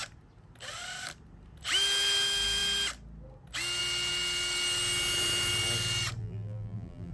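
Makita DTD171 brushless cordless impact driver running free with no load in several trigger pulls: a short burst about half a second in, a second run of about a second, then a longer run of about two and a half seconds. The motor whine rises as it spins up and holds steady, at a slightly different pitch from one run to the next.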